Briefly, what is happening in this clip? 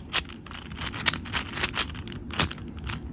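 Magnetic X-Man Shadow V1 M 6x6x6 speedcube, lubed with Silk, being turned fast by hand mid-solve: rapid bursts of plastic clicking and clacking from the layers, with short pauses between bursts.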